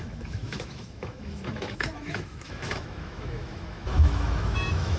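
Luggage being unloaded from a car's open boot: faint knocks and handling sounds, then a suitcase thumps down about four seconds in.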